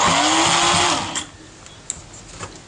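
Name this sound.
cordless drill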